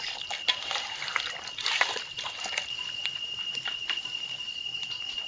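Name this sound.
food mixing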